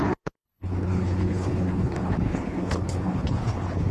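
Outdoor street sound with a steady low hum and a few scattered ticks and footsteps on paving, broken by a brief cut to silence about half a second in.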